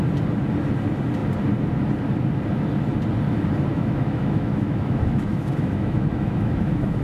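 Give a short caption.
Airbus A350 cabin noise on approach: the steady rush and hum of the Rolls-Royce Trent XWB engines and airflow, heavy in the low range.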